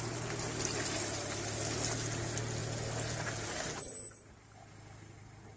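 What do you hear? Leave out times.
Suzuki Vitara engine running under a steady low hum as the tyres churn and splash through a muddy, water-filled rut.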